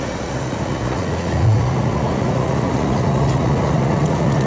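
Haimo 295 diesel railcar engine throttling up as the train pulls away from a station. It gets louder about one and a half seconds in, and its note steps up in pitch about a second later.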